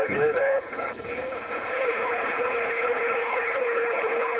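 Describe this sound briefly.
President HR2510 radio's speaker carrying faint, garbled voices of distant stations over steady static, the sound narrow and tinny, with a few steady whistling tones underneath.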